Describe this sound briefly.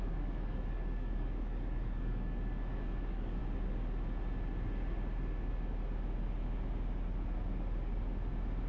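Helicopter cabin noise in steady flight: a constant deep drone under a dense, even rush.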